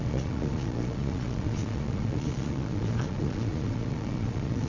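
Dry-erase marker writing on a whiteboard in short strokes, ending with a longer sweep as the finished equation is circled, over a steady low hum.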